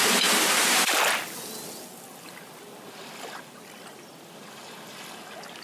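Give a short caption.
A metal spoon clinks several times against a ceramic bowl over a steady hiss of outdoor ambience.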